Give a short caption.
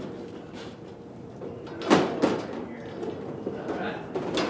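Sheet-metal trailer siding panel being pushed and worked into place by hand: scattered knocks, bangs and rattles of the thin metal.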